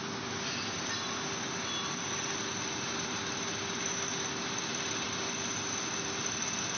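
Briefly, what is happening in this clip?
Foundry shot blasting machinery running: a loud, even mechanical din with a constant hum tone throughout.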